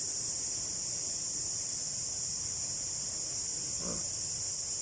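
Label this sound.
insects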